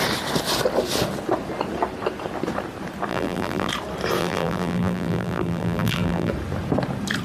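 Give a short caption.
A person eating spicy fried chicken wings and drumsticks by hand: irregular biting and chewing, with many short, sharp wet clicks and smacks from the mouth.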